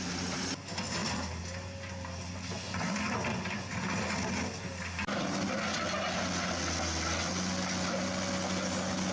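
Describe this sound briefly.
Steady, low, engine-like drone of a heavy excavator, accompanying a Huina radio-controlled toy excavator as it digs and loads.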